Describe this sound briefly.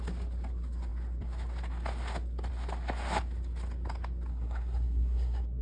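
Tissue paper crinkling and rustling in bursts as a shoe is unwrapped in its cardboard shoebox, with a few light knocks, over a steady low hum.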